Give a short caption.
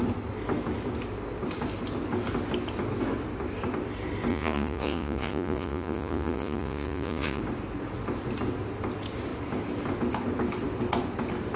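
Spatula stirring a thick curd-and-cream masala gravy in a pan nonstop, so the curd doesn't split: a soft steady scraping with scattered light clicks of the spatula against the pan, over the low simmer of the gravy.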